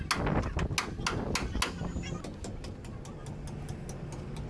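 Hammer blows on the sheet-metal body of a Maruti Omni van: loud strikes about three a second for the first two seconds, then lighter, quicker taps.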